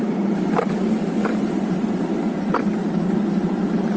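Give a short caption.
Cruiser motorcycle engine running steadily at cruising speed, with wind and road noise.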